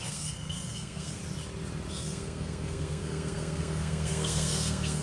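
A steady low engine hum, with a few short high chirps over it near the start and again near the end.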